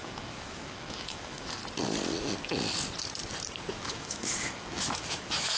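A French bulldog and a kitten play-fighting: a short dog vocal noise falling in pitch about two seconds in, among scattered mouthing clicks and rustling on a blanket, with a loud rush of noise near the end.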